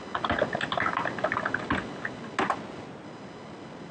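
Typing on a computer keyboard: a quick run of keystrokes for about two seconds, then one louder key press, after which the typing stops.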